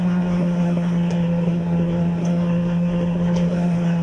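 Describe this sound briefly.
Sakpattana KM-D No.2 combine harvester with its 220 hp turbo diesel running while it cuts rice: a loud, steady mechanical drone.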